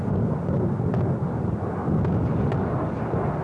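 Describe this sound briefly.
Low rumble of bombing explosions, picked up live by a news camera's microphone.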